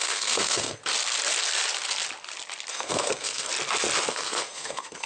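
Blue plastic wrapping crinkling and rustling around a wheel hub bearing as it is wrapped up and pushed back into its cardboard box. The dense rustle thins after about two seconds into scattered crackles and light knocks.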